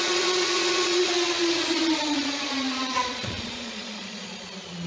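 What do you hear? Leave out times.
Hitachi plunge router on a trammel cutting an arc through sheet board.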